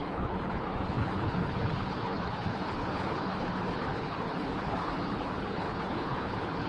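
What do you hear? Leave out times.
Motorcycle running steadily on the move, with wind rushing over the microphone.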